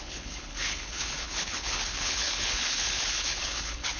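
Hand rubbing and brushing across watercolour paper close to the microphone: a steady scuffing hiss that builds after about a second and is strongest in the second half.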